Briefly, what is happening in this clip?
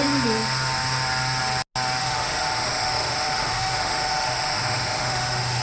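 Small battery-powered DC motors of a homemade bubble maker running, a steady hum with a faint higher whine.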